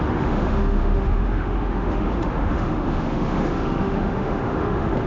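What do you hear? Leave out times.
Steady road noise from riding a modded fat-tire e-bike in traffic: tyre and wind rumble with a faint whine that drifts slowly in pitch, and cars passing.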